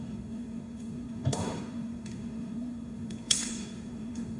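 Plastic Lego pieces being handled and pressed together, with two short clicks, the sharper one near the end, over a steady low hum.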